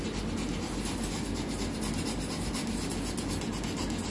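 Pomeranian panting hard with its mouth open, a steady rasping breath. Its owner says the dog has a narrowed trachea (tracheal collapse), which makes it breathe this hard.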